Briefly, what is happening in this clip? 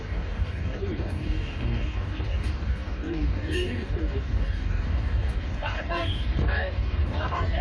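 Busy street noise.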